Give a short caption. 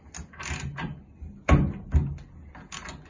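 Ratchet wrench with a spark plug socket loosening the spark plug on a Tillotson TPP-225RS four-stroke engine. It makes a string of ratchet clicks and metal clunks.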